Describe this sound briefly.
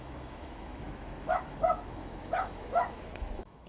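A dog barking repeatedly at a passer-by from behind a gate, in runs of two to five barks with short pauses, over a low background rumble.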